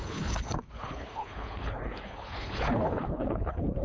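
Pool water splashing and gurgling over a camera held at the water surface, the sound turning muffled as the camera dips under.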